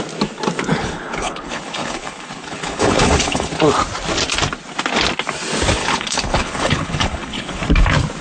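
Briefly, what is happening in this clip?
Footsteps scrambling over loose rock rubble: stones shifting and clattering underfoot.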